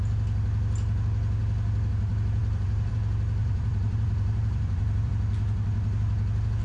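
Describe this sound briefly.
Kawasaki Teryx4 800's V-twin engine idling steadily, with a few light clicks over the top.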